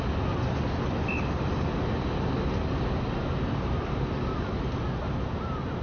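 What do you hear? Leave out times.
Low, steady rumble of a harbour tug's diesel engines running under way, heard across the water.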